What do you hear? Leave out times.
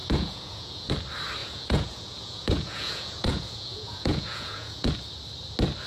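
Repeated strikes landing on a free-standing punching bag.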